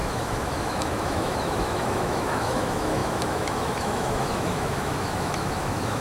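Quail chicks peeping: many faint, short, high, falling peeps over steady background noise. A sharp click near the end is the loudest sound.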